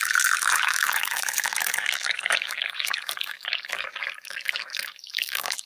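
Hot coffee poured into a cup: a steady stream at first that thins into a broken trickle and drips, then stops shortly before the end.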